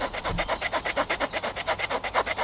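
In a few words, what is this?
hand saw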